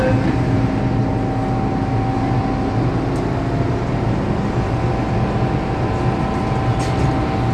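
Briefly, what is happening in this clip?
MTR M-Train metro car running, heard from inside the saloon: a steady rumble of wheels on rail and running gear.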